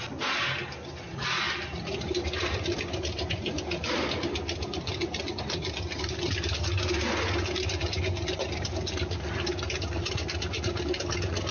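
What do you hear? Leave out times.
Commercial planetary mixer running steadily, its motor humming and its beater rattling as it creams ghee, sugar and mango pulp.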